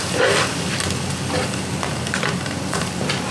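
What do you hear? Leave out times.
Frozen diced cabbage pieces being put by hand into an air fryer basket: scattered light clicks and taps as the frozen chunks knock against the basket and each other, over a faint steady hum.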